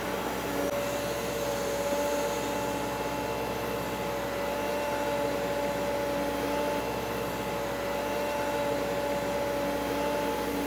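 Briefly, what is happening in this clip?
Multirotor camera drone's motors and propellers whining steadily: a constant hum with a fixed pitch over rushing air noise.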